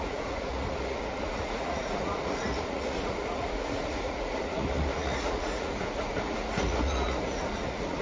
Rail tracks, Katowice, Poland - (822) Old train on clickety-clack tracks
Recording of a train from the inside with recorder placed on a shelf.
Recorded with UNI mics of Tascam DR100mk3
27 June 2021, 14:57